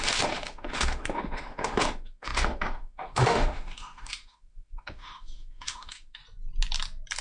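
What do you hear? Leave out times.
Trading-card box and foil card packs being handled and torn open by hand.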